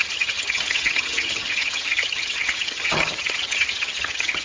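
Chicken thighs sizzling in a hot frying pan as they brown, a steady crackle thick with quick little spits and pops.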